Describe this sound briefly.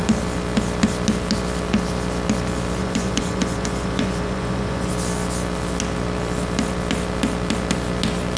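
Chalk tapping and scratching on a blackboard as a formula is written: a run of short, irregular light taps, over a steady low hum.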